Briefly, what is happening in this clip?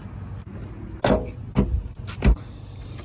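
A trigger spray bottle squirted in several short bursts at a car's trunk lid, with the trigger clicking and hands handling the bottle.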